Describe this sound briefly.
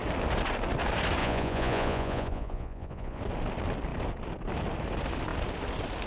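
Wind buffeting the microphone.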